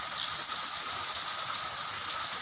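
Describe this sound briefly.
Floured squid rings deep-frying in hot oil in a wok, a steady sizzle.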